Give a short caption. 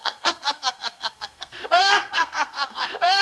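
A man laughing in quick high-pitched bursts.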